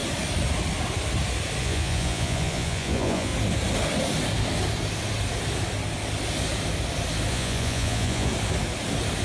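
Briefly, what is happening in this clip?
Car-wash pressure washer wand spraying water onto a pickup truck's body panels and grille: a steady, loud hiss of high-pressure spray, with a low steady hum underneath.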